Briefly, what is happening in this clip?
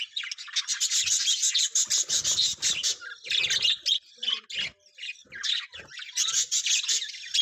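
A colony of budgerigars chattering and chirping together, a dense, rapid high warble that comes in long stretches with short lulls between them.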